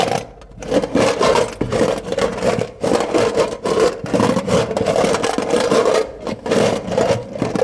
Sound effects > Objects / House appliances
rotating a metal box with metallic objects inside
Rotating a rusty, metallic tea box, with smaller metallic objects inside. Recorded with Zoom H2.